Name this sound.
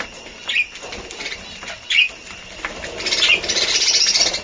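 budgerigar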